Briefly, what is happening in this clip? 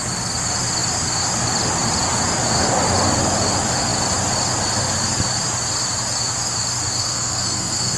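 Summer insect chorus trilling steadily.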